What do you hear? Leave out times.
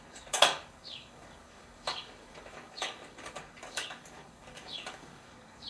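Small metal clicks and knocks from Allen screws being driven into the chop saw with an Allen wrench.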